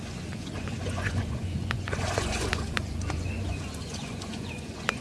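Shallow pond water sloshing and splashing softly around a person wading and handling a wet fishing net, louder for a second or two in the middle, over a low steady rumble with a few faint ticks.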